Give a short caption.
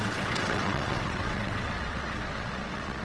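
A large vehicle's engine idling steadily, a low hum under a broad hiss.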